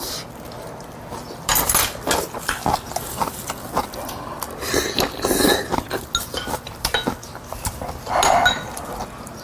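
Eating at a table: metal chopsticks and a spoon clicking against bowls and dishes, with chewing, and a slurp of thick stew from the spoon about four and a half to five and a half seconds in.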